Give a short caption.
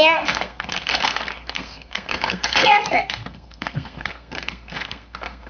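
Plastic-foil Squish Dee Lish blind-bag packet being torn open and handled, crinkling in a continuous run of sharp crackles.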